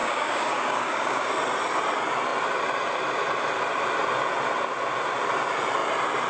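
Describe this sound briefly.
Handheld brazing torch burning MAPP gas: a steady hiss of the flame, its tone slowly shifting, while aluminum tubing is heated for brazing.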